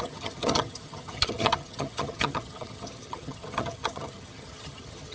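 Socket ratchet clicking in short, irregular runs of ticks while an 8 mm vacuum-pump bolt is backed out, busier in the first half and sparser after.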